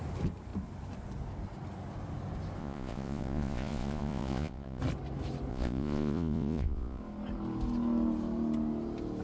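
A car's engine running as the car drives off, with low road rumble. The engine sound builds for a few seconds, then drops suddenly about six and a half seconds in, with a few short knocks along the way.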